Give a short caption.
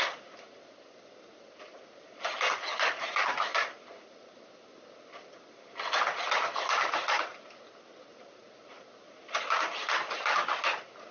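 Aldebaran NAO humanoid robot walking.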